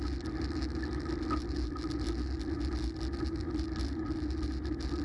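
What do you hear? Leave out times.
Race car engine heard from inside the cockpit, running loud and steady, its pitch rising and falling a little with the throttle as the car laps the dirt oval.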